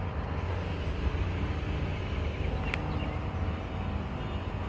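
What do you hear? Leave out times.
Steady low rumble of an engine running.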